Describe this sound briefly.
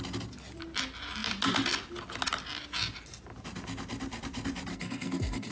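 Graphite pencil hatching on textured watercolour paper.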